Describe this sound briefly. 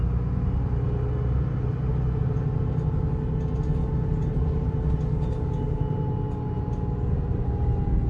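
Dennis Trident double-decker bus heard from its upper deck: the diesel engine's steady low rumble with a loud turbocharger whistle that rises and falls several times as the bus changes speed.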